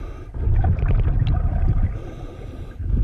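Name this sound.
scuba regulator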